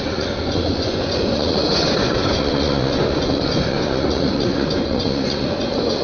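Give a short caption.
Double-stack intermodal container train rolling past at close range: a steady rumble of freight car wheels on the rails, with scattered clanks and clacks.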